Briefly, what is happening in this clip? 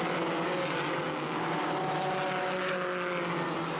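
A pack of four-cylinder pro-stock race cars racing around a short oval, many engines running at high revs together.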